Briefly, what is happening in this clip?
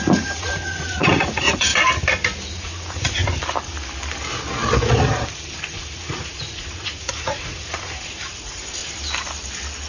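Metal spoon scooping gravy from an aluminium pot and dishing it onto ceramic plates and bowls, with scattered sharp clinks and knocks of spoon against pot and dishes and soft scraping between them.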